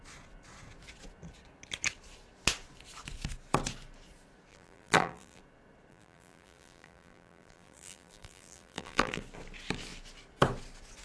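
Felt-tip highlighter marker scratching across paper, then a series of sharp plastic clicks and knocks as marker pens are handled, put down and picked up.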